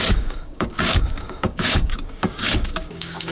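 Kamikoto Japanese-steel chef's knife chopping peppers on a plastic chopping board, heard as an irregular series of knocks. Near the end comes a quick run of sharp clicks as the gas hob's burner is lit, and a low steady hum sets in.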